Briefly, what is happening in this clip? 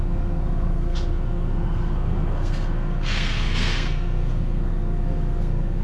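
Volvo B9TL double-decker bus heard from inside the saloon: its straight-six diesel engine running with a steady low rumble.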